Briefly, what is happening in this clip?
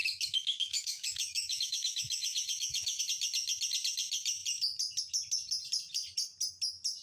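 Male Fischer's lovebird in a long, unbroken ngekek: a run of rapid, shrill chattering notes.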